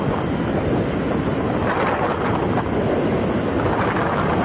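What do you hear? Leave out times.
Wind buffeting the microphone, a loud, steady rushing noise.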